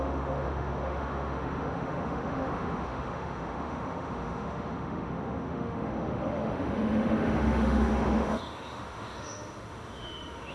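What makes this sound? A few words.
truck engine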